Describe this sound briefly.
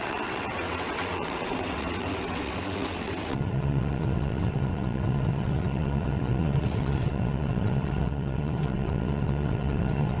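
HO-scale model train running on the track: a high electric-motor whine that rises slowly in pitch over the rattle of wheels on rail.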